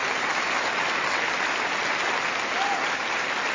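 Theatre audience applauding, a steady dense clapping throughout.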